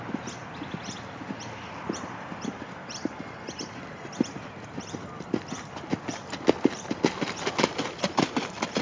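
Hoofbeats of a horse being ridden on a sand arena: a steady run of soft thuds that grow louder about two-thirds of the way through as the horse passes close by.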